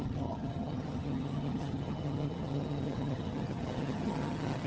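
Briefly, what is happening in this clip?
Electric churros-forming machine running with its dough auger switched on, a steady motor hum as the dough is fed through to the rotating forming head.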